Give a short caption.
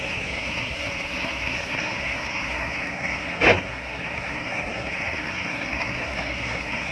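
Steady hum of a Hitachi excavator's diesel engine idling.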